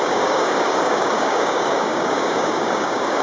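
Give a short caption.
Iguazu Falls: a broad waterfall plunging into the river below, a steady, unchanging rush of falling water.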